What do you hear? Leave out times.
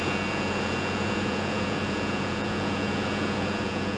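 Rolls-Royce Viper 535 turbojet of a BAC Strikemaster running steadily on a ground run, heard from inside the cockpit.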